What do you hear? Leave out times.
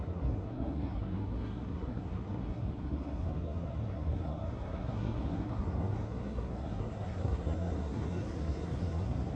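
Busy city street: a steady low rumble of passing car traffic, with people's voices talking close by.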